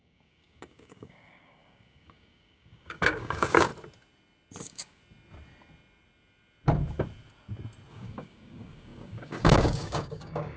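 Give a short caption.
Aerosol spray can fired into a lock cylinder to flush grime out of the seized detent's bore.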